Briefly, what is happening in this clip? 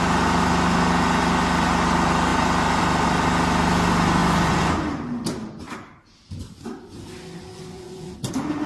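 Four-head CNC sewing machine stitching quilted jacket panels, its heads running fast and steady with a constant hum.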